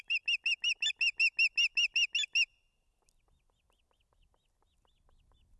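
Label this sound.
osprey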